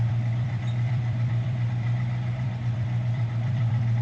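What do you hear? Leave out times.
1971 GMC 1500 pickup's engine idling steadily, with short blips of the throttle.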